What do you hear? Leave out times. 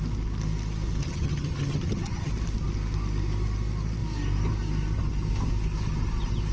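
JCB 3DX backhoe loader's diesel engine running steadily under hydraulic load as the backhoe arm works.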